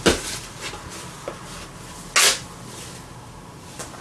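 Paper scratch-off lottery tickets being handled and scratched: a sharp click just after the start and a louder brief rasp about two and a half seconds in.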